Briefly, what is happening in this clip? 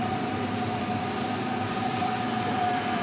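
Motors of a scratch-built radio-controlled VC-10 model airliner in flight, giving a steady high whine that wavers slightly in pitch.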